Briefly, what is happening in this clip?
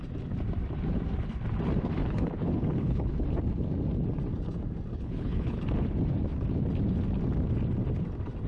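Wind rumbling heavily on the microphone of an electric ATV on the move, a steady dense rumble.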